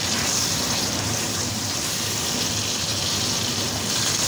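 Chicken and bitter gourd curry sizzling softly in a wok as a spoon stirs it, with a slightly louder stirring stroke about half a second in and another near the end. The curry has cooked down on low heat and is ready.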